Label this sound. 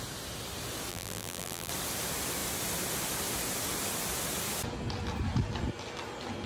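waterfall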